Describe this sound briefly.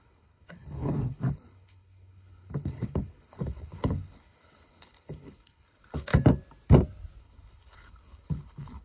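Small pocket can opener working around the rim of a steel can, a long run of quick, repeated clicking cuts.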